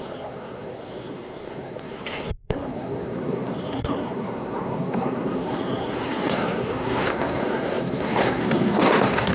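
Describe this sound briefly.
Outdoor ambience with faint bird chirps and insect buzzing over a low noise bed.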